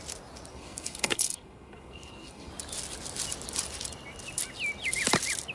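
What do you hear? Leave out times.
An Egyptian vulture hammers a stone against an ostrich egg to crack the hard shell.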